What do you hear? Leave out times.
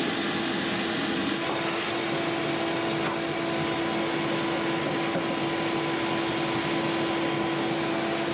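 Shop vac running steadily with a whine, its hose sucking dust out of a furnace's blower compartment and off the blower wheel. The whine shifts in pitch a few times.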